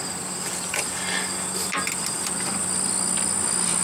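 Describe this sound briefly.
Sparse metal clicks and clinks of hand tools working a steering rack mount under a car.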